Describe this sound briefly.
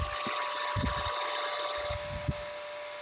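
Bissell CrossWave Pet Pro wet-dry floor cleaner running its self-clean cycle in its tray: a steady motor whine over a hiss.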